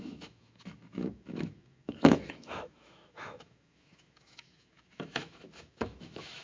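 Thin wooden plank and a block plane handled on a wooden canoe hull as a replacement plank is test-fitted: a series of short knocks, taps and scrapes of wood on wood, the loudest knock about two seconds in.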